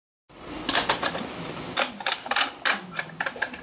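Mechanical clicks and clacks from a 1970s National Panasonic radio cassette recorder as a cassette tape is loaded into its deck and its piano-key buttons are handled: an irregular string of sharp plastic clicks starting about half a second in.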